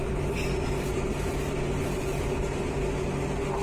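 Steady mechanical hum with one constant mid-pitched tone, with no distinct knocks or clatter.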